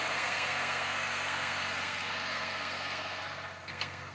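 Swaraj 735 FE tractor's three-cylinder diesel engine idling steadily, with two faint clicks near the end.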